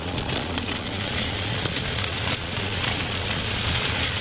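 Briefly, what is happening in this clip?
Greens sizzling in a frying pan over a gas flame as they are stirred with a wooden spatula.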